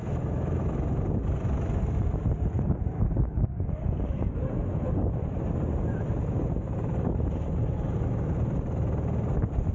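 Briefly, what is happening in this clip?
Sodi racing kart's engine running at race speed, with heavy wind noise on the onboard microphone.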